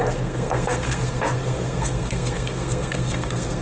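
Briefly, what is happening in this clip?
Clear plastic nail tips clicking against each other as they are picked through by hand and sorted by size.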